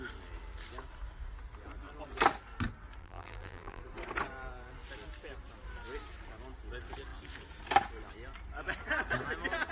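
Wooden polybolos shooting bolts: sharp knocks about two and a half seconds in and again near eight seconds. A steady high insect buzz runs underneath.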